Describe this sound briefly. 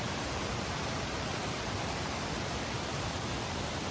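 White water pouring down a river waterfall and over rapids: a loud, steady rush of falling water.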